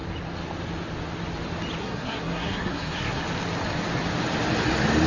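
Outdoor ambience with a car engine running steadily, getting louder near the end, and a few faint bird chirps in the middle.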